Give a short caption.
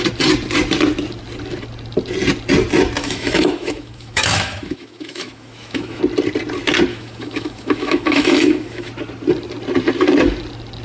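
Large kitchen knife carving and scraping the inside wall of a hollowed pumpkin to thin the rind: repeated uneven scraping strokes with sharp knocks of the blade against the shell.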